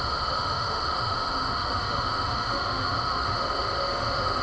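Steady whine of a valve seat and guide machine running, several held tones over an even hiss and low rumble.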